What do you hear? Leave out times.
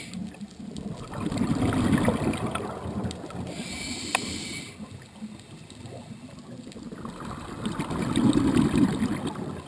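A scuba diver's breathing heard underwater.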